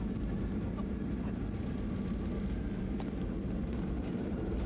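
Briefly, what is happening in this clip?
Cabin noise of a Boeing 737 airliner on its landing rollout just after touchdown.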